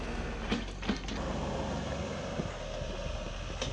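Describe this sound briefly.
Case backhoe loader at work: its diesel engine running steadily under load, with scattered sharp clanks and knocks from the bucket and boom as it digs out roots and dirt.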